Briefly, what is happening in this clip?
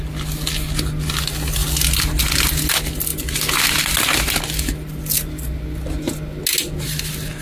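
Padded plastic mailer crinkling and being torn open by hand, in an irregular run of sharp rustles and crackles.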